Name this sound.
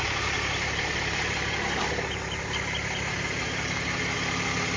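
truck engine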